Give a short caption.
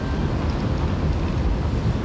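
Steady churning of water around a round river-rapids raft as it floats along the channel, with a low rumble underneath.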